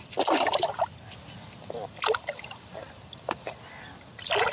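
Hooked fish thrashing and splashing at the water surface on a fishing line: a splash about half a second in, a short sharp one a little after two seconds, and another near the end.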